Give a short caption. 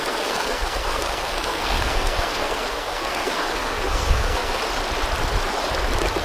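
Klamath River rushing over a riffle: a steady wash of flowing water.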